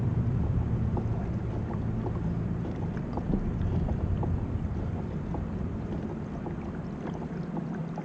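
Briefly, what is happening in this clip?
Water rushing and splashing against the hull of a Hobie Pro Angler 12 pedal kayak under way, with wind on the microphone.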